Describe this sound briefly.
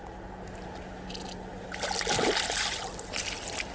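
A hooked bream splashing and sloshing at the water's surface as it is brought in to be landed.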